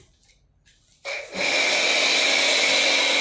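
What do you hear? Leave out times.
Starq AWP 2.4 2400 W electric pressure washer spraying through a foam cannon.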